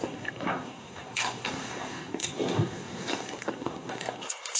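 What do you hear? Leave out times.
A person biting and chewing food close to the microphone, in irregular short bursts with mouth clicks between quieter stretches.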